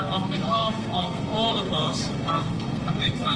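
A man's voice speaking into a handheld microphone, over a steady low rumble.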